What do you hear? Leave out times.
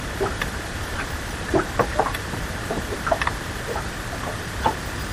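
Small waves lapping against a fishing boat's hull.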